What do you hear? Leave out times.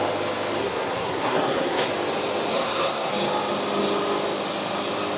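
Sawn lumber boards being handled and laid onto a sticker stack.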